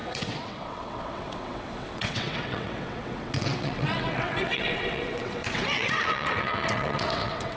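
Volleyball practice in a large gym: about five sharp smacks of volleyballs being passed and hit, the loudest about two seconds in, over players' and coaches' voices calling across the court.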